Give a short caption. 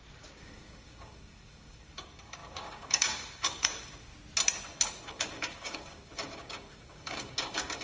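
Loose steel U-bolt hardware, washers and nuts, clinking and rattling as it is handled and fitted by hand onto new leaf-spring U-bolts.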